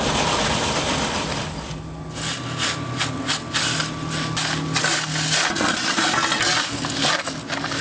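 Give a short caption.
A steel pitchfork scraping and scooping packed dirt and spilled grain off a concrete pad, in many short, sharp scrapes and clinks.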